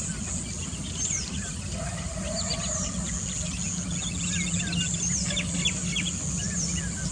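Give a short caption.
Natural outdoor ambience: many short bird chirps and calls over a steady high insect drone and a low rumble.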